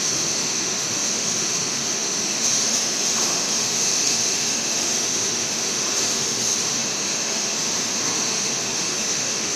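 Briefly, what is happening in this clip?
Steady machinery noise with a strong high hiss from a two-torch gantry submerged-arc beam welding machine running on a steel-beam line.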